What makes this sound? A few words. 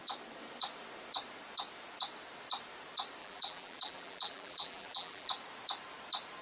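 chipmunk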